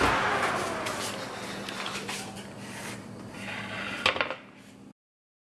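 Oven door pulled open with a thump and a rush of noise that fades over about a second, then a sharp knock a little over three and a half seconds in. The sound cuts out suddenly about four and a half seconds in.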